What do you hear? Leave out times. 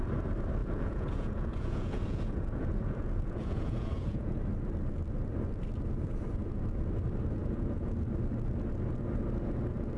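Steady road noise of a car driving at speed, heard from inside the cabin: a low, even rumble of tyres and engine.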